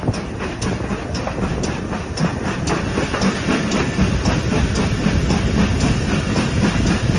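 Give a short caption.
Steam-hauled passenger train running along the line, heard from an open carriage window: wheel and rail noise with wind rush and a fast, even beat.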